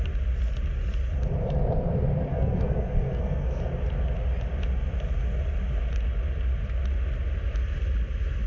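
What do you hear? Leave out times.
Wind rushing over the microphone of a camera mounted on a road bike moving at about 35–39 km/h, with a steady low rumble of tyres on asphalt.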